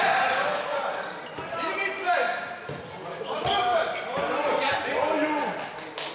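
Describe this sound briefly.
Handball match sounds in a sports hall: the ball bouncing on the court floor amid voices shouting and calling, echoing around the hall.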